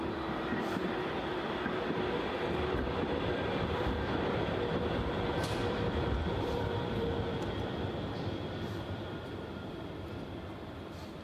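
A tram passing along its tracks, with a rumble and a faint steady hum that swell to their loudest in the middle and fade toward the end.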